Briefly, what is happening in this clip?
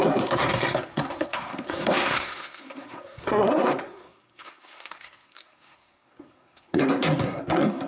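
Plastic food packages rustling and crinkling as they are pulled out of a fridge crisper drawer, with sharp knocks as packages drop onto a wooden floor.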